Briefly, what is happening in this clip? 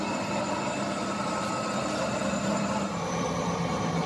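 Steady mechanical hum of gear-cutting machinery running.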